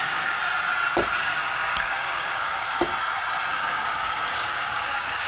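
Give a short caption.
Bowser Alco RS-3 model locomotive running along the track with a steady mechanical rattle and clatter of wheels and gears.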